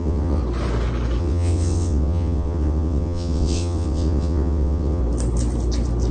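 Salt pinched between the fingers and sprinkled into a plastic blender cup of pine nuts: a scattering of faint, soft ticks and rustles of falling grains. A steady low hum runs underneath.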